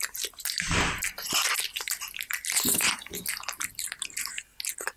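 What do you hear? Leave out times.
Cat chewing raw meat, close-miked.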